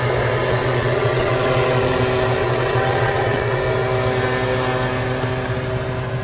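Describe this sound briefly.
A machine hums steadily with a light, regular ticking.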